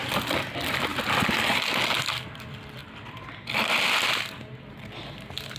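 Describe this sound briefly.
Plastic candy wrappers crinkling and rustling under hands, with the cellophane film of a candy box crackling as it is cut and torn open with scissors. The sound comes as irregular crackles and clicks.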